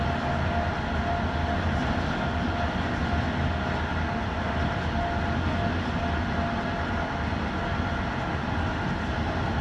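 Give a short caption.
Electric passenger train running steadily at speed, heard from inside at the rear: a continuous rolling noise of the wheels on the rails with a steady hum, and no regular clickety-clack.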